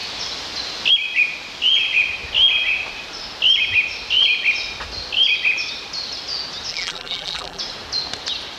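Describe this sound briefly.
Songbirds singing in woodland: short high whistled notes falling in pitch, repeated again and again.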